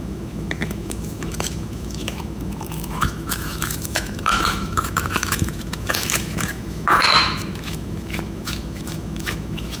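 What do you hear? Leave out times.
Green slime being squeezed out of its plastic container and stretched by hand: sticky squelches, crackles and clicks come in scattered bursts.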